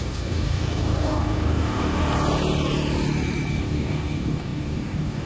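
A motor vehicle's engine running steadily, a low hum that grows a little louder partway through as it passes.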